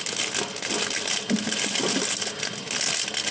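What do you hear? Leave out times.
Plastic packaging crinkling and rustling as it is handled.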